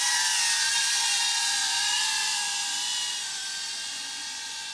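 Small FPV drone (an iFlight Protek 35 cinewhoop) in flight: its motors and propellers give a high-pitched whine. The whine holds a nearly steady pitch and fades steadily as the drone flies away.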